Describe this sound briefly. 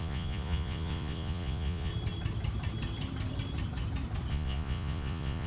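An engine running steadily with a fast, even knocking beat and a low hum, and faint voices in the background.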